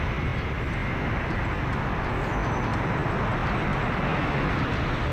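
Steady street traffic noise of motorbikes and cars, heard from a vehicle moving along a city road.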